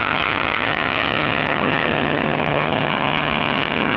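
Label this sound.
aircraft engine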